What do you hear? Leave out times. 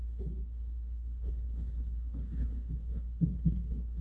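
Soft, irregular wooden knocks from the hammer shafts of an 1883 Steinway Model A grand piano action being flexed up and down by hand on their flange hinges, working tight but sound centre pins loose to spec.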